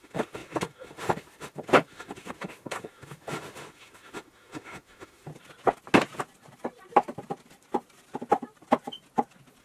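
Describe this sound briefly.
Scattered light clicks, taps and knocks at irregular intervals.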